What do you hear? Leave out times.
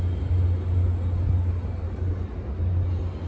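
Low, steady rumble of an approaching Caltrain diesel train, its locomotive engine running as it rolls slowly toward the platform.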